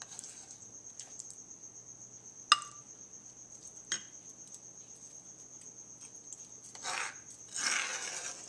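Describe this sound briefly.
Wooden spoon scraping and knocking against a stone molcajete and a ceramic serving dish as thick mashed guacamole is scooped out.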